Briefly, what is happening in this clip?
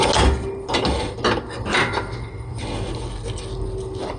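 Scattered small metal clicks, taps and rubbing as a washer and parts are worked by hand onto a mower's pivot-arm shaft.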